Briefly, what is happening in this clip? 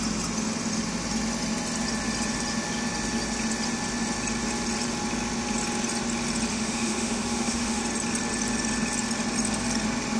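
Dictaphone Standard cylinder shaving machine running steadily while its cutter shaves a full-size wax dictation cylinder on the turning mandrel. It makes a steady, quiet hum with a fine hiss above it, purring smoothly on newly replaced belts.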